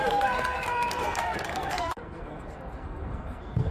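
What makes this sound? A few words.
crowd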